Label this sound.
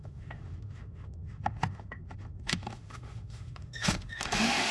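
power ratchet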